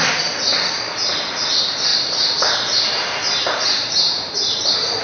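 A small bird chirping rapidly and repeatedly, about three short high chirps a second, with a few faint chalk strokes on a blackboard.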